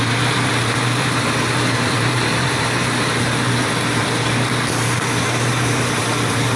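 Steady low hum under an even hiss, with a faint tick about half a second in and a sharper click about four and a half seconds in.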